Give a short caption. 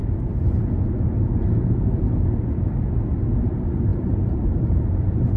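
A car being driven.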